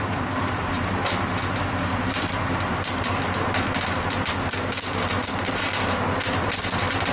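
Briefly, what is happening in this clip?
Droplets on a heating non-stick frying pan crackling and spitting in scattered small pops as they boil off, over a steady low hum.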